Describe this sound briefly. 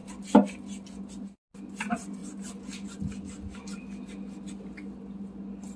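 Kitchen knife trimming fat off a raw beef brisket: short slicing and scraping strokes through the fat.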